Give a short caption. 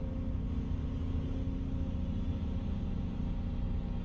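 Volvo EC220 crawler excavator's diesel engine running steadily under the cab, heard from inside the cab.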